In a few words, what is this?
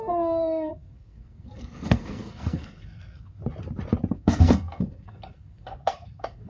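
cry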